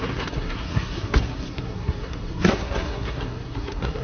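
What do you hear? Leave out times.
Plastic trash bags rustling and crinkling as they are handled and shifted among cardboard boxes in a dumpster, with a few sharper knocks and thumps.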